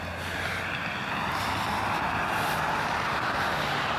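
Vehicle traffic noise: a steady low engine hum under a rush of road noise that swells gently over the first couple of seconds and then holds.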